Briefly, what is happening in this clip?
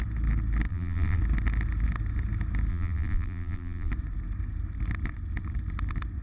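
Polaris RZR side-by-side's engine running steadily as it drives along a dirt track, a loud, continuous low drone.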